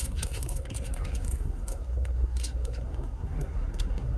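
Costume jewellery clinking faintly as fingers work at a tangled metal chain: small scattered metallic clicks, thickest in the first second and sparser after.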